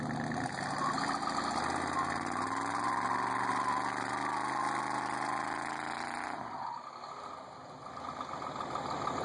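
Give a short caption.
Truck engines running as an old 4x4 pulls a stuck semi truck on a tow strap through snow.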